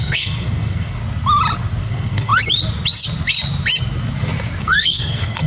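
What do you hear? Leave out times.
Newborn macaque crying.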